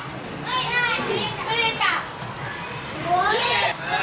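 A classroom of young schoolchildren talking at once: many high children's voices overlapping in lively chatter.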